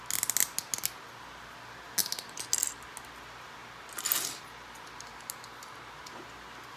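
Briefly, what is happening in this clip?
Loose plastic Lego bricks clicking and clattering as a hand picks through a pile of pieces: a few short bursts of clicks with pauses between.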